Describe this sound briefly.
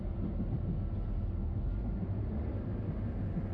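Inside the cabin of a narrow-gauge Feve diesel multiple unit under way: a steady diesel drone with the rumble of wheels on the track.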